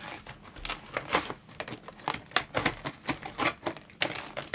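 Doll box packaging crinkling and tearing in quick, irregular crackles as the doll is ripped out of its cardboard box and clear plastic insert.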